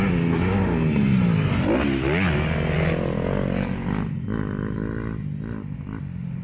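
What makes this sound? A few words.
motorcycle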